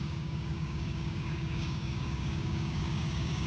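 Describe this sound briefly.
Two diesel locomotives leading an approaching intermodal freight train: a low, steady engine rumble that slowly grows louder as the train nears.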